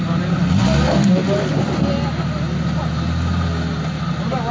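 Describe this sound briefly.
Jeep Cherokee XJ engine revving again and again under load as it tries to climb a muddy creek-bed ledge.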